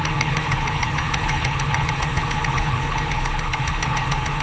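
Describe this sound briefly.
Light gyroplane's engine running steadily.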